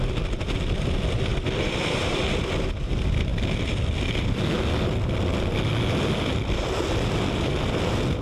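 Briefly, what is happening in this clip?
Steady rush of freefall wind buffeting a helmet-mounted camera's microphone.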